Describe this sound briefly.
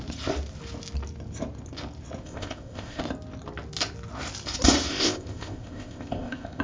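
Close-miked eating sounds of biting into and chewing a large custard-filled cream puff coated in melted Nutella: soft, wet mouth sounds with scattered small clicks and smacks.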